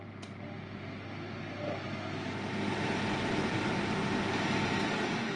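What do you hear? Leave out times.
Philips air fryer running just after being switched on.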